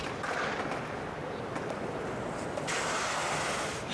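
Wind on the microphone over the steady hum of road traffic, with a sharp click about half a second in and a short hissing rush about three seconds in.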